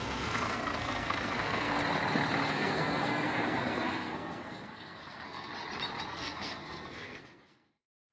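Scania truck's diesel engine running as the truck drives by, with tyre and road noise; the sound fades out about seven and a half seconds in.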